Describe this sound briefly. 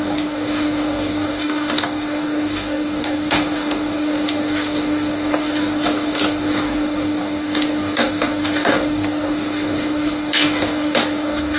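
Small irregular clicks and taps, about a dozen, as a precision screwdriver works the tiny screws inside an opened tablet and the screws are handled, over a steady low hum.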